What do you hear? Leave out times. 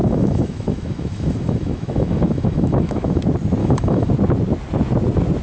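Wind buffeting the camera microphone outdoors.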